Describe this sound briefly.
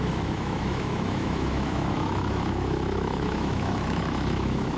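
Airbus H145 air ambulance helicopter running with its rotors turning, a steady high turbine whine over the rotor noise.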